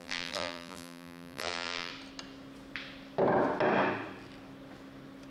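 Sharp knocks and clicks of hand tools working on a rusty trike's pedal crank arm. The hits are irregular: one strong knock about one and a half seconds in, two strong knocks in quick succession a little past halfway, and lighter clicks before and after.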